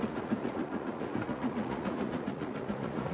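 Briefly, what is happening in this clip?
Steam locomotive working a train with a fast beat of exhaust chuffs and rail noise. It grows loudest as it passes close by.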